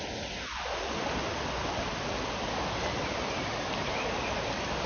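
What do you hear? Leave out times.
Steady rush of a flowing river.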